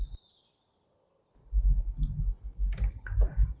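A few scattered laptop key clicks over a low hum, after about a second of dead silence near the start.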